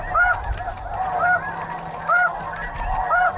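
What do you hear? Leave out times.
Snow geese calling: a dense, steadily repeating chorus of high honks.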